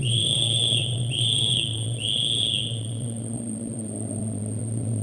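Three high-pitched blasts on a whistle, each just under a second long, in quick succession: the three-blast signal that help is needed. A steady low hum underlies them.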